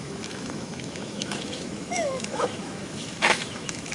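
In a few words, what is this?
baby monkey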